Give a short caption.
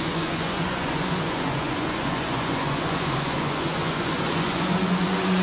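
John Deere 7610 super farm pulling tractor's turbocharged diesel engine running at full power under load as it pulls the sled down the track.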